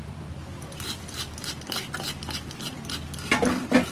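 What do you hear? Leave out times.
Fresh coconut flesh being scraped out of a half shell with a wooden-handled scraper over a metal tray: a rapid, uneven run of short rasping strokes.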